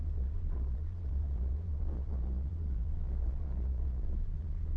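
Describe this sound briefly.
A motorboat under way: its engine runs with a steady low rumble while wind buffets the microphone, gusting now and then.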